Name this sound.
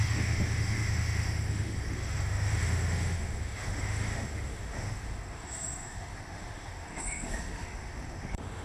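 fire engine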